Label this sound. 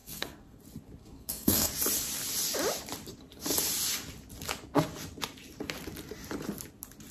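plastic wrap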